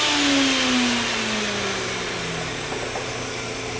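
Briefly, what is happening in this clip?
Homemade router-lathe rig being shut down.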